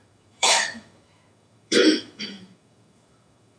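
A person clears their throat with a cough: one sharp burst about half a second in, then two shorter ones a second later.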